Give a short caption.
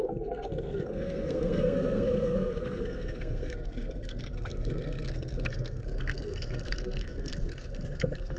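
A scuba diver's regulator breathing heard underwater through a camera housing.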